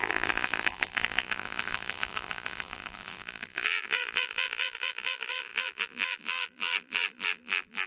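Weekend Warrior duck call blown by hand: a fast rattling chatter, then from about halfway a string of about a dozen evenly spaced hen-mallard quacks that stop abruptly.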